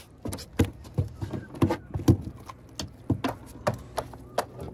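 A freshly landed bass flapping on the boat's bow deck, its body slapping and knocking against the deck in quick, irregular thumps, about two to three a second.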